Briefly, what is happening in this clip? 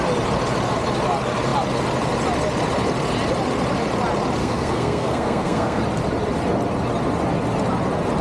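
Busy city intersection traffic: a steady engine rumble from idling and passing vehicles, including large trucks, with people talking nearby.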